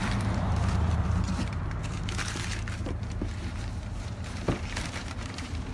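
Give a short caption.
White packing paper crumpling and tearing in bursts as it is pulled off and bunched around a cardboard box, with a few sharp clicks, over a low steady rumble.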